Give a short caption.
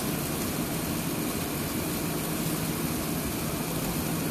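Steady drone of an Airbus A380's engines heard from inside the passenger cabin. A baby cries over it.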